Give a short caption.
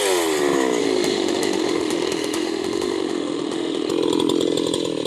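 Husqvarna 395XP two-stroke chainsaw bucking rubberwood logs. The engine drops back.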